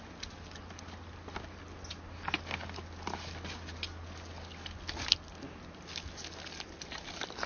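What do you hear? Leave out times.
Scattered clicks, knocks and rustles of gear being handled: metal bowls clinking and a plastic sack crackling.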